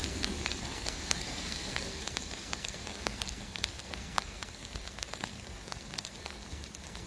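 Rain falling, with scattered drops tapping sharply close by, over a low rumble that slowly fades away.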